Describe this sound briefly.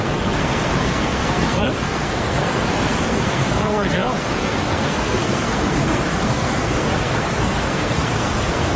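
Fast river water rushing and cascading over boulders, a steady whitewater rush with no break.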